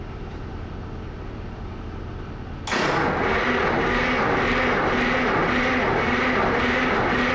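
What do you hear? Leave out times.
Detroit Diesel 1-71 single-cylinder two-stroke diesel running after a cold start without ether.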